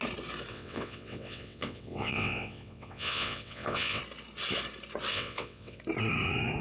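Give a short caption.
A wooden spoon stirring thick tomato sauce with meatballs in a stainless steel stockpot: irregular scrapes and knocks of the spoon against the pot, with wet stirring swishes.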